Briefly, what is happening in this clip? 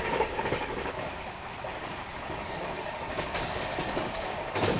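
Sealdah Rajdhani Express running at speed: a steady rumble from the coaches with the clickety-clack of wheels over rail joints.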